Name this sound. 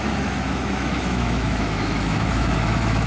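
vehicle engine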